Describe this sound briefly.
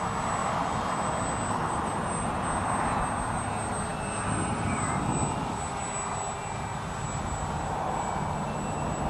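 Electric RC foam plane's small brushless outrunner motor and propeller buzzing steadily overhead, the pitch slowly rising and falling as it flies around and the throttle changes.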